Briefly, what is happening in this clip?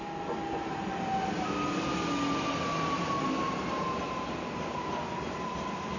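PolRegio EN63A (PESA Elf) electric multiple unit passing close by.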